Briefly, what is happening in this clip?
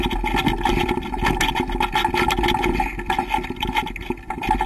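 Engine of a small off-road vehicle running steadily as it rides a bumpy forest dirt trail, with frequent short knocks and rattles from the jolts over the ground.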